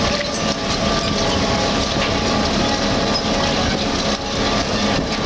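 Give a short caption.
Grimme SE 140 trailed potato harvester at work: its lifting webs and conveyors rattle with potatoes, stones and clods, over the steady running of the tractor that pulls it.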